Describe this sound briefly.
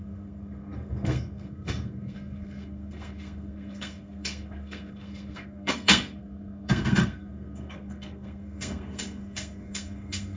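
A steady electrical hum with scattered household knocks and clicks.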